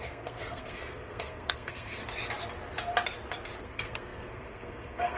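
A spoon stirring risotto in a metal pot, scraping and clinking against the pot as Parmesan is worked in, with a quick run of louder clinks near the end.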